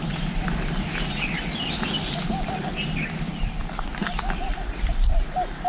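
Wild birds calling: scattered high chirps and several quick upward-sweeping whistles, with a lower run of short arched notes toward the end, over a steady low rumble.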